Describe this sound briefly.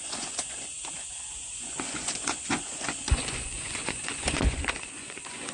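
Dry palm leaves rustling and crackling as they are handled and woven into a thatch panel by hand.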